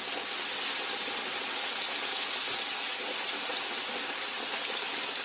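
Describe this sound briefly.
Flour-coated Banga Mary fish frying in a pan of hot oil, a steady, even sizzle of bubbling oil.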